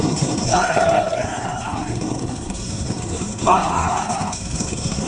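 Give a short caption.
A boat's outboard motor running under way, with the rush of its wake and wind, and people giving short shouted calls several times over it.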